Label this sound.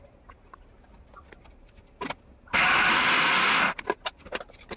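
food processor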